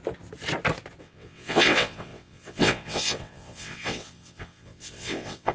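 Small cards being flicked through and pulled from a plastic bin packed with cards: a run of short papery rustles and taps, the loudest about one and a half seconds in and a quick cluster near the end.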